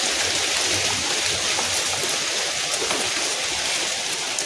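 Steady outdoor hiss, like running water or rain, with a few faint clicks and taps.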